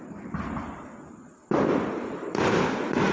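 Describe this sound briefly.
Aerial firework shells bursting overhead.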